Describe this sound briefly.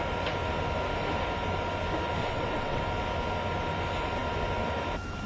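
Steady background hiss with a faint high electrical whine.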